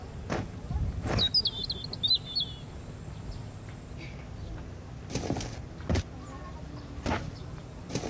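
Several sharp knocks and clacks with short rustles as a becak (cycle rickshaw) is handled. A bird gives a wavering high chirping call after about a second and a half.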